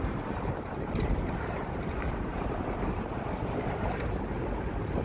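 Steady road and wind noise of a car driving, heard from inside the cabin, with a deep rumble and wind on the microphone.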